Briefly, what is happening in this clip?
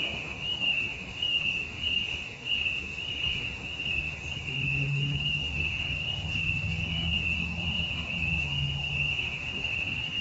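Steady, high-pitched, pulsing chorus of insects in woodland.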